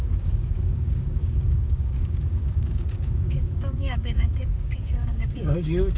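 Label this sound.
car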